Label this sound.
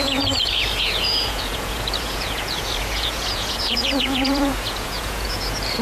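birds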